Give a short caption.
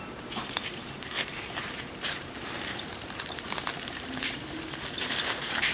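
A sugar-coated chocolate custard cream doughnut being handled and pulled apart by hand: faint, scattered crackling of the sugar coating and tearing dough.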